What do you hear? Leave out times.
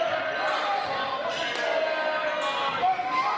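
A basketball bouncing on a hardwood gym floor with repeated sharp impacts during play. Indistinct voices of players and spectators shout and call out in the large gym.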